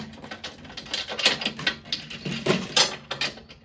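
Steel chain clinking and clanking against itself and the metal loader frame as it is handled and hooked onto welded chain hooks, in a string of irregular sharp metallic clicks.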